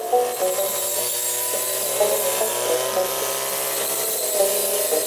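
Engine-powered brush cutter with a roller head running steadily at high speed, its blade cutting dry grass and stubble. It comes in just after the start.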